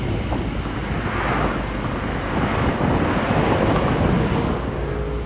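Wind rushing over the microphone of a moving vehicle, on top of steady road and traffic noise, swelling louder twice in the middle.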